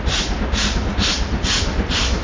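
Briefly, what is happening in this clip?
Steam locomotive working a freight train.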